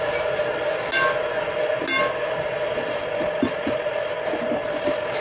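Hands rubbing and turning coarse semolina and flour in a ceramic bowl, a soft gritty scraping, with two sharp clinks against the bowl about a second apart near the start. A steady hum runs underneath.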